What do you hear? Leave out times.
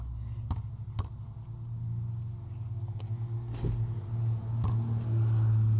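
A basketball bouncing on hard ground.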